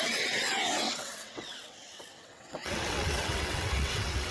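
Electric RC truck running on a dirt track: a loud high whine and hiss from its motor and tyres for about the first second, then fading. About three seconds in the sound changes abruptly to a steady low rumble with a faint hiss.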